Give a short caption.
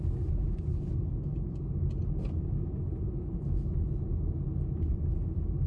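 Car driving along a paved road, heard from inside the cabin: a steady low rumble of engine and tyre noise, with a few faint ticks.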